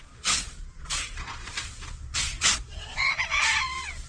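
Shovels scraping repeatedly through a pile of sand and cement on the ground. A rooster crows about three seconds in, its call ending in falling notes.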